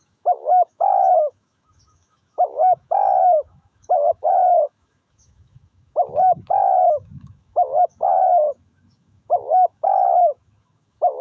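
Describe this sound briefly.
Spotted dove cooing.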